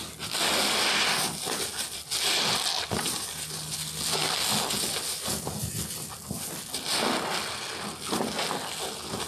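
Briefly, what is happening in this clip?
A soap-soaked sponge squeezed by hand in thick foam.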